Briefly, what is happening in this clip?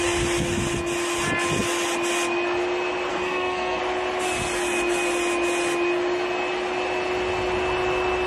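QT5 HVLP turbine sprayer running with a steady, even whine, while the gravity-feed spray gun lays on a coat of paint in passes, its hiss coming and going as the trigger is pulled and released.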